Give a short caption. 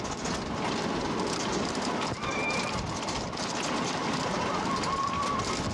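Mack bobsled roller coaster car speeding down its open trough: a steady rush of wind and wheel noise with fine rattling from the car.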